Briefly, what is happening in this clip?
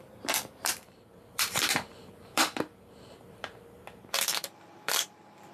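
Empty plastic water bottle crackling in short, sharp cracks as it is squeezed and released to suck egg yolks up from the whites. About a dozen cracks come at irregular intervals, often in pairs.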